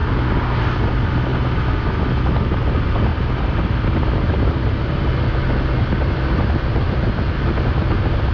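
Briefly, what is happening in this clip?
Motorcycle engine running steadily at cruising speed under heavy wind rush, with tyre hiss on a wet road.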